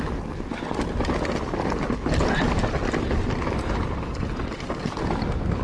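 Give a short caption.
Wind buffeting the camera microphone, mixed with the tyres of a GT Force Carbon Elite full-suspension mountain bike rolling over dirt singletrack and the bike clattering and ticking over roots and bumps.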